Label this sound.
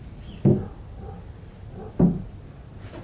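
window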